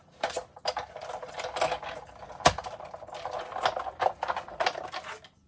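Big Shot die-cutting machine being hand-cranked, with the plate sandwich and dies rolling through the rollers in a steady grinding run with many small clicks and one sharp knock near the middle. It stops shortly before the end.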